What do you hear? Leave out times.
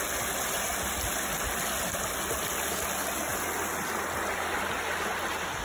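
Small rocky moorland stream running over stones: a steady rushing of water.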